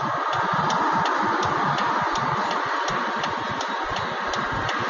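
Car's indicator relay clicking at a steady rate, about two and a half ticks a second, over a steady hiss inside the car.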